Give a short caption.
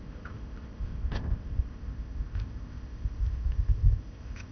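Small steel nuts, washers and terminal parts of a tractor starter solenoid clinking as they are handled and set down on a steel checker-plate deck.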